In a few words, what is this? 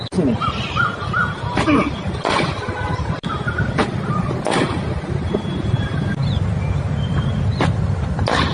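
cricket ball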